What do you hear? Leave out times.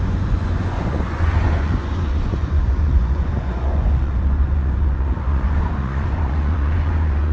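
Road noise inside a moving car's cabin.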